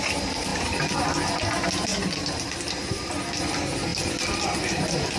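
Hot cooking oil bubbling in an aluminium pot over a wood fire: faint sizzling with irregular small crackles and pops.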